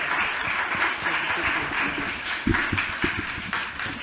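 Audience applauding steadily, with a couple of low thumps a little past halfway through.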